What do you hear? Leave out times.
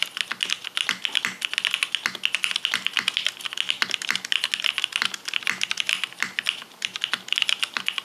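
Fast, continuous typing on a TGR Jane V2 mechanical keyboard built with lubed vintage Cherry MX Black linear switches on a carbon-fibre plate with no case foam, under CRP R4 keycaps. The keystrokes come thick and steady.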